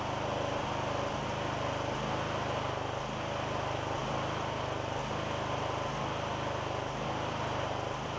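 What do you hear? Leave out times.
A 20 hp V-twin lawn tractor engine running steadily, its carburetor jets freshly cleared of dirt.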